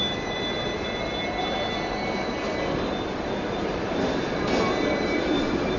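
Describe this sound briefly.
Hong Kong double-decker electric tram on street rails, a steady running rumble.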